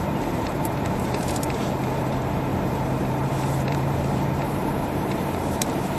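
Car driving slowly over a sandy gravel track, heard from inside the cabin: a steady low engine hum and tyre rumble, with a few faint ticks. The hum is strongest in the middle.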